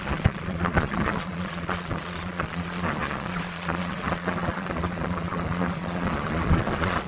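Mercruiser 260 V8 sterndrive engine running at a steady speed as the boat cruises, with gusts of wind noise on the microphone.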